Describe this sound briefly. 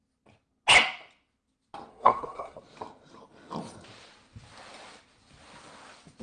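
French bulldog puppies barking.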